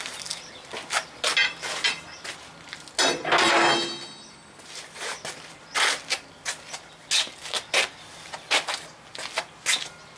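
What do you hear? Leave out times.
Steel tire irons clinking, knocking and scraping against a steel truck wheel as the tire bead is levered over the rim flange. Sharp metal clicks run throughout.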